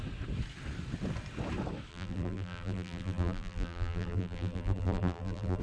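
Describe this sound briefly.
Wind buffeting the microphone of a camera on a cyclocross rider riding fast over bumpy dirt and grass, with irregular rattles and knocks from the bike on the rough ground.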